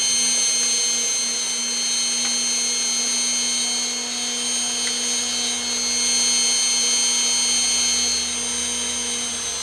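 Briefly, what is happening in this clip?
Hot-air blower of a homemade fluid-bed coffee roaster running steadily during a roast, a motor whine made of several steady tones.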